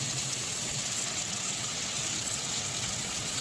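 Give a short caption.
Mutton, onions and raw mango sizzling in hot oil in a metal pot, a steady hiss, with a wooden spoon stirring through the food.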